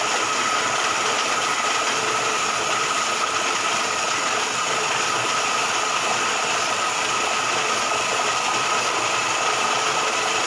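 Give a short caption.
Mini portable borewell drilling rig running steadily while boring a 1.5-inch well, with a constant whine over even mechanical noise.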